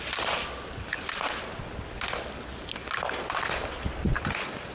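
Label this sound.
skis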